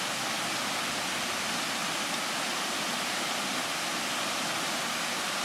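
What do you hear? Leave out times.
Water from a stepped, tiered fountain cascading over its concentric ledges and splashing into the basin below: a loud, steady rush with no change.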